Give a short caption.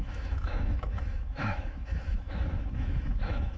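Mountain biker breathing hard under full race effort.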